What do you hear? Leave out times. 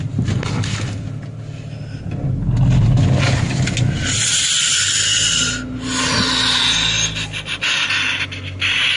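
Honda car's engine running low and steady, heard from inside the cabin as the car moves slowly into parking, with two stretches of rubbing, scraping noise over it.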